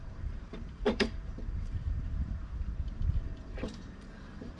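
A few sharp knocks and clicks from the parts of a binocular chair's support arm being handled and set up on its plywood platform: two close together about a second in, and another near the end. Under them runs a low wind rumble on the microphone.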